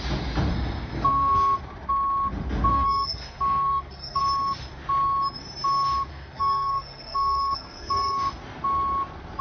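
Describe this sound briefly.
Front-loader garbage truck backing up.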